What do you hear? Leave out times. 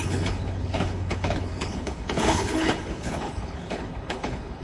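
Sydney Trains Tangara double-deck electric train passing and moving away, its wheels clacking over the rail joints and points with a low steady hum underneath.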